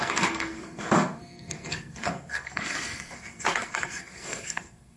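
Die-cast toy cars in cardboard-and-plastic blister packs being handled and pulled from a box: rustling and rubbing with two sharper clacks, about a second in and a little past the middle. It stops shortly before the end.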